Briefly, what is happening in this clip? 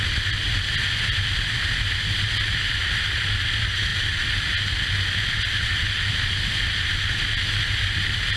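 Steady rush of wind at road speed over a touring motorcycle, with the low drone of its engine running underneath at a constant pace.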